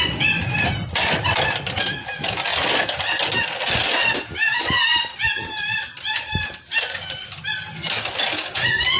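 A metal chain clinking and rattling on a wooden deck as a chained German Shepherd moves about, with many short high-pitched calls sounding over it in quick runs.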